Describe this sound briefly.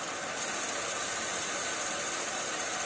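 Metal lathe running steadily with its chuck spinning: a continuous mechanical whir with a steady high hiss over it.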